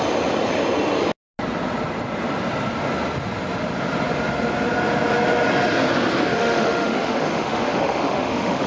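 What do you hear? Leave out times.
TGV high-speed trains running along the tracks: steady wheel-on-rail noise with clatter over the rail joints and thin whining tones that shift in pitch.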